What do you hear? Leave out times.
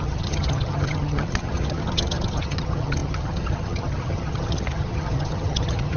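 Steady watery background noise with many scattered small drip-like clicks, like water pouring or trickling. It runs evenly, with no breaks.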